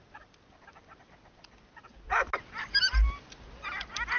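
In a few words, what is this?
sled dog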